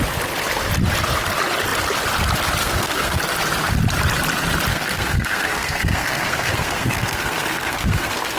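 Hot spring water trickling and flowing steadily through small rock- and log-edged pools, with occasional short low thumps.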